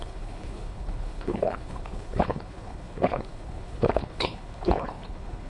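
A person gulping cider from a glass mug, close to the microphone: a series of swallows about once a second, starting about a second in.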